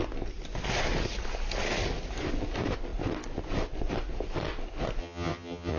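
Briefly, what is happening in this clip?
Shaved ice being bitten and chewed.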